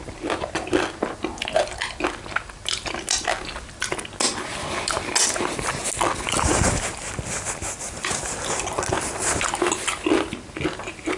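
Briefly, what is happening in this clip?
Close-up eating sounds: goat meat and efo riro vegetable soup chewed with wet smacking and clicking mouth noises.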